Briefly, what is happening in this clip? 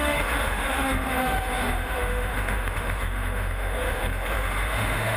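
Legends race car engine at racing speed, heard from the car itself. The revs climb down each straight and drop off into each turn, over and over, over a constant low rumble of wind and vibration on the mount.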